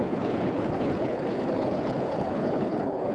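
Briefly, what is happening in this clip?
Truck engine running steadily as a potato truck drives over a field, with wind noise on the microphone.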